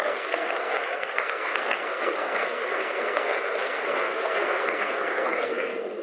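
Congregation applauding, steady clapping that dies away near the end.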